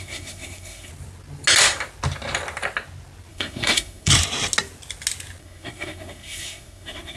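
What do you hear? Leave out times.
Pencil scratching on sketchbook paper.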